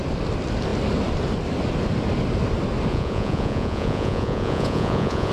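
Ocean surf breaking and washing up a pebble beach: a loud, steady rush of water.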